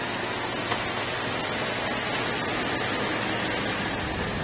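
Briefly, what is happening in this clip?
Steady rushing noise of a pickup truck moving slowly on a gravel road, tyres and engine together.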